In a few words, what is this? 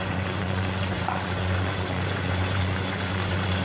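frying pan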